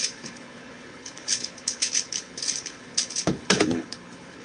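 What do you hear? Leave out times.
QiYi X-Man Tornado V1 3x3 speedcube being turned fast: quick runs of plastic clicking and clacking with brief pauses, ending in a heavier thump as the solve finishes.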